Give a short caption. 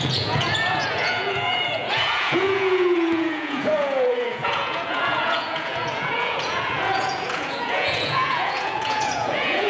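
A basketball being dribbled on a hardwood gym floor, with players' and spectators' voices and shouts echoing in the large hall.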